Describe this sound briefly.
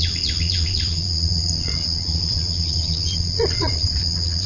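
Outdoor ambience of insects trilling in a steady high drone, with a bird repeating short falling chirps in series, over a low steady rumble.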